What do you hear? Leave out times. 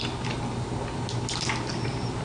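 Small hard candies being unwrapped and sucked: faint, scattered clicks and crinkles from a plastic candy wrapper being picked open, with small wet mouth sounds.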